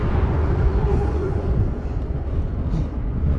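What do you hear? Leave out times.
Wind rushing over the camera on a road bike descending a mountain road, growing louder as the bike gains speed. Cars pass by.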